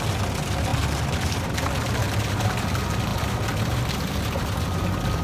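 Fountain water jet splashing steadily into its pool, with a low rumble underneath.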